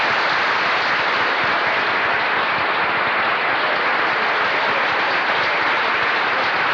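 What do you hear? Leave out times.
Audience applauding, steady and unbroken, starting as the singing ends.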